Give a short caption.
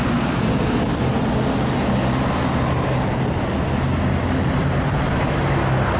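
Road traffic with heavy diesel trucks.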